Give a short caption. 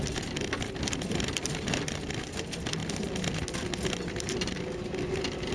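Land Rover Series III driving slowly over a rough stony track: the engine running with a steady tone, over a constant crackle and rattle of stones under the tyres and the jolting vehicle.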